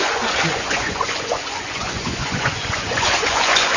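Pool water sloshing and splashing around a person wrapped in bubble wrap, with a few sharper splashes in the last second.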